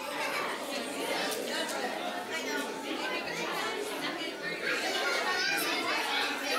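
Indistinct chatter of a gathered congregation, adults and children talking over one another in a large hall, with no single voice standing out.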